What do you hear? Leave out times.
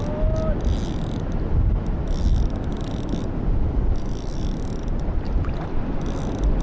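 Wind rumbling on the microphone and shallow water moving around the wading angler.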